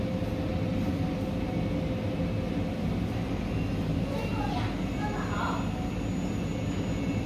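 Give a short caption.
Steady mechanical hum with several held low tones inside an enclosed Ferris wheel gondola.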